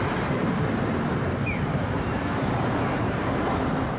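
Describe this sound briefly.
Street traffic: cars and a tram passing on a wide city road, a steady hum of engines and tyres that swells as vehicles go by close.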